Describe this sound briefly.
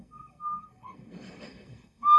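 Plastic soprano recorder blown by a child: short, thin notes and breathy puffs.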